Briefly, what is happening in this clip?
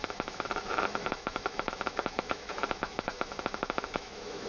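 MIG welder arc crackling and popping as a Sealey 180 welds scrap sheet metal.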